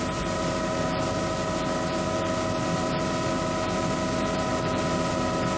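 Helicopter heard faintly from its onboard camera: a steady hiss with a few steady whining tones running through it.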